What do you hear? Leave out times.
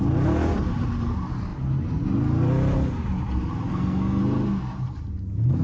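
Dodge Charger Scat Pack's 392 HEMI V8 revving in repeated rising surges, heard from inside the cabin.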